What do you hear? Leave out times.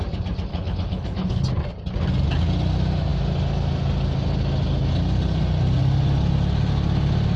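Steyr-Puch air-cooled flat-twin engine of an Invacar Model 70 invalid carriage running steadily, heard from inside the small cabin as the three-wheeler drives along.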